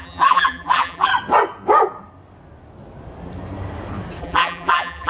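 Dogs barking in quick strings at play, about three barks a second. The barking breaks off for about two seconds midway, then starts again.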